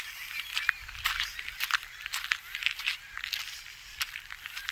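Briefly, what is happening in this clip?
Footsteps crunching on a loose gravel path at a walking pace: a steady run of irregular crunches as each step lands on the small stones.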